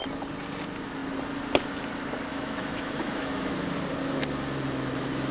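Low, steady engine drone of an approaching four-wheel-drive tour truck, slowly growing louder, with a deeper note joining in about halfway through.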